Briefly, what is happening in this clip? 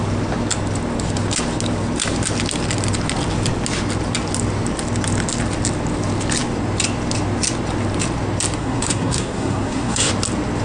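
Long tuna knife slicing through the skin, scales and flesh of a whole bluefin tuna, giving an irregular run of crisp clicks and crackles over a low steady hum.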